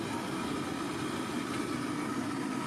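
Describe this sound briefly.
Steady street traffic noise, with a few short car-horn toots now and then.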